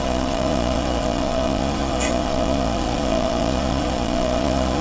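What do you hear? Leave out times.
Bench grinder motor running steadily with a hum.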